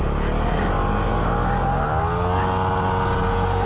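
Motorcycle engine revving, rising in pitch about two seconds in and then held high, as the bike sits bogged in deep mud with its rear wheel spinning. A second motorcycle engine runs steadily close by.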